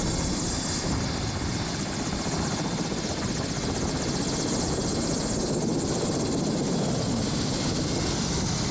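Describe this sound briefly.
Air ambulance helicopter running close by, a steady loud rotor chop over engine and turbine noise.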